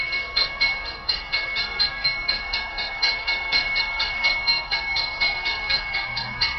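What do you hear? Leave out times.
Railroad grade crossing warning bell ringing in a fast, steady rhythm.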